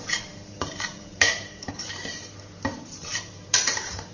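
Steel spoon stirring and scraping against the sides and base of a stainless steel pressure cooker pot, mixing moist little millet, dal and vegetables: irregular clinks and scrapes, the sharpest about one and a half seconds in and near the end.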